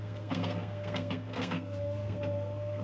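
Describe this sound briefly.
JCB 3DX backhoe loader's 49 hp diesel engine running steadily under digging load with a steady hydraulic whine, as the backhoe bucket works a trench.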